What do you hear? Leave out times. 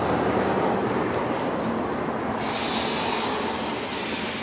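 C11-class 2-6-4 tank steam locomotive working toward the listener with a steady noisy rush.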